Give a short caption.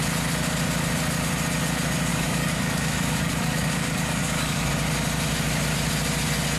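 Engine of a portable hydraulic band sawmill running steadily under load while the band blade saws through a log, with dense sawing noise over the engine's drone.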